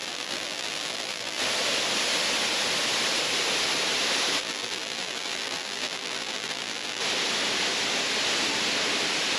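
Ripaljka waterfall on the Gradašnica river pouring into its plunge pool: a loud, steady rush of falling water.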